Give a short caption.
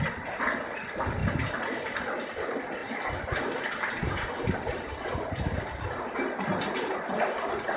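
Golf-ball-sized hail and rain pelting a concrete walkway and lawn: a steady rush of falling water with many sharp clicks of hailstones striking.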